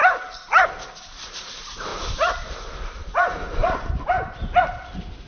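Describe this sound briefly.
Hunting dog barking repeatedly at a bailed wild boar, about nine barks in short runs: the bay that tells the hunter the pig is held.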